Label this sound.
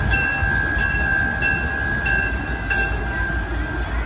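diesel locomotive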